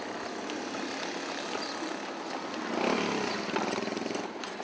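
Street traffic noise, with a motor vehicle's engine growing louder and passing about three seconds in.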